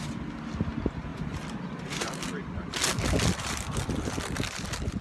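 A person chewing a big mouthful of sub sandwich close to the microphone, with small wet clicks of the mouth and a low outdoor rumble behind it.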